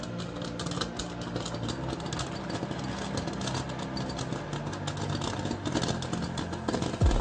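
Hot air popcorn popper running: a steady whir from its fan blowing hot air, with irregular sharp pops and rattles as the kernels burst and tumble out of the chute.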